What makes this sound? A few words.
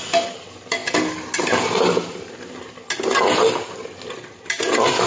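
spoon stirring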